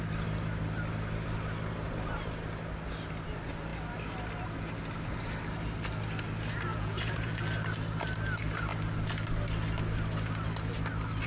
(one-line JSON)
{"title": "World Listening Day at Portland Castle, Dorset, UK - Portland Castle, World Listening Day", "date": "2012-07-18 10:00:00", "description": "Portland Castle on World Listening Day", "latitude": "50.57", "longitude": "-2.45", "altitude": "2", "timezone": "Europe/London"}